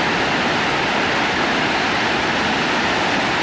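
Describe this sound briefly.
Krimml Waterfalls: a steep cascade of white water pouring over rock ledges, making a loud, steady rush of falling water.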